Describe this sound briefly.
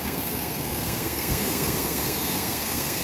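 Ocean surf breaking and washing up the beach, with wind buffeting the microphone in a low rumble.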